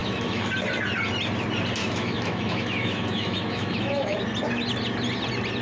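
A crate of newly hatched chicks, Brahma chicks among them, peeping continuously: many short, high chirps overlapping, growing busier in the second half, over a steady low hum.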